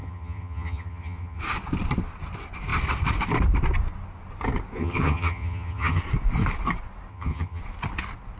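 Cardboard box being handled and opened on a car seat: irregular scraping and knocks of the cardboard, the loudest a thump about three and a half seconds in, with plastic-wrapped cables rustling near the end.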